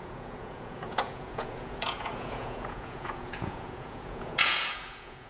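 Metal clicks and clinks as the 3D printer's metal gantry frame is handled and fitted onto its base, with a louder clatter lasting about half a second near the end as the frame is moved on the glass table.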